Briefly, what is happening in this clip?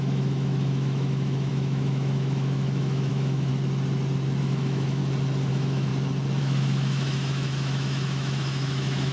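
Robinson R44 helicopter in flight, heard from aboard.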